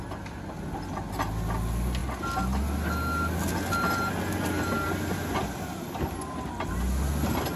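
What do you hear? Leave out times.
Komatsu D85EX crawler bulldozer's diesel engine working under load.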